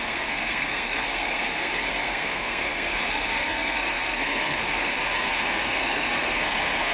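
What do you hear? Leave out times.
Steady rushing of tsunami flood water, a simulated water sound.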